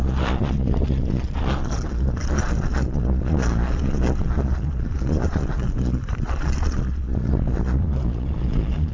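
Wind buffeting a GoPro's microphone as a mountain bike descends a rocky, gravelly trail, under a steady rumble. The bike rattles and clatters over the stones throughout.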